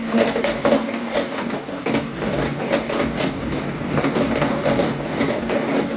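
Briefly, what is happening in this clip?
Steady rain, with a dense, irregular patter of drops tapping close by over the wash of the downpour.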